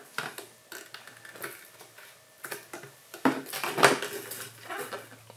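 Hard clear plastic display cases clicking and knocking together as one is handled and set onto a stack of others, with a string of sharp clacks, the loudest cluster about three to three and a half seconds in.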